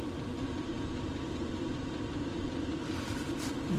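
A steady low rumble like a motor running, with a short, louder rising hum near the end.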